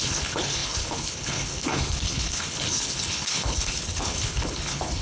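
Oil sizzling steadily as groundnuts and dals fry in a tempering, with a wooden spatula stirring and tapping against the pan in short clicks; one sharper tap comes about three and a half seconds in.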